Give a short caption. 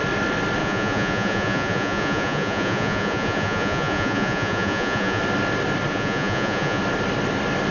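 Aérospatiale Gazelle helicopter in cruise flight, heard inside the cabin: the steady roar of its Turbomeca Astazou turboshaft and rotors.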